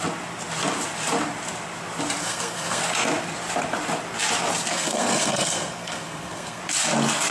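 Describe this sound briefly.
A puppy pushing and knocking an empty plastic gallon jug about on a wooden floor.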